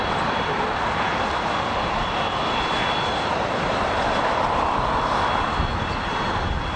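Airliner engines making a steady rush of noise, with a thin high whine through the first half, swelling slightly about halfway through.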